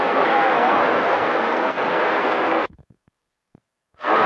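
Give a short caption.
CB radio receiver picking up weak distant transmissions: a garbled voice through static.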